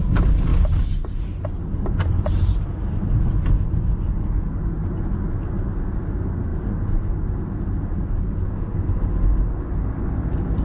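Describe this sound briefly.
Low, steady road and tyre rumble inside the cabin of a moving 2024 Citroën C5 X plug-in hybrid.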